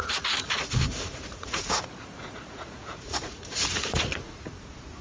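Felt-tip marker scratching on paper in quick colouring strokes for about two seconds, then a second short spell of scratching and rustling ending in a sharp click a little after four seconds in.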